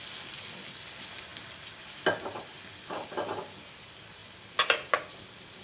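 Chopped onions and freshly added tomatoes sizzling in hot oil in a stainless steel pan, a steady crackling hiss. A spatula scrapes through the pan a few times in the middle, and two sharp knocks on the pan come about four and a half seconds in.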